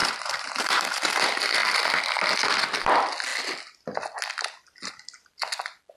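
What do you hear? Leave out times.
Clear plastic shrink wrap being peeled and crumpled off a Blu-ray case.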